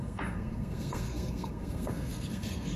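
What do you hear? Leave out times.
Crayon rubbing and scratching on paper laid on a wooden table.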